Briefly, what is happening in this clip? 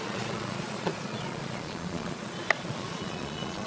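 Steady outdoor street background noise with a low traffic hum, and a few light clicks and taps.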